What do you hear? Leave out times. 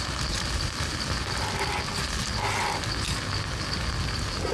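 Charcoal embers under a spit-roasted chicken, crackling and ticking with a faint sizzle, over steady outdoor background noise.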